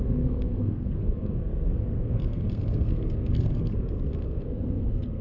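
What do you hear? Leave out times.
Inside the cabin of a BMW 125d at track speed: its four-cylinder turbodiesel drones, rising and falling in pitch with the revs, over heavy tyre and road rumble.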